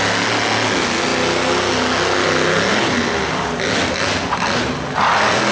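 Monster truck engine running and revving, shifting in pitch, with a harsher rush of noise building near the end.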